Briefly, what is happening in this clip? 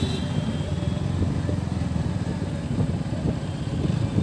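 KTM Duke motorcycle's single-cylinder engine running at low speed in a low gear.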